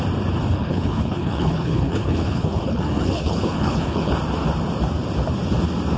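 Freight train's cars rolling past below, a steady low rumble mixed with wind noise on the microphone.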